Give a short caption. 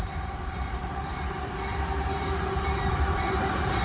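CSX freight train approaching and rolling past.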